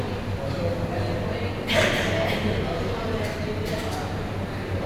Tarifa, harbour, waiting for the speed ferry
4 April 2011, 09:30